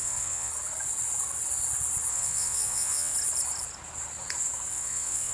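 A steady, high-pitched insect chorus from the swamp, with short runs of rapid pulsed chirps. Two sharp clicks stand out near the end.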